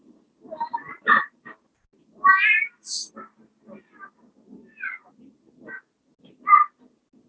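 A young child's short, high whining cries, several in a row with a few fainter sounds between, played back through the audio of a shared video.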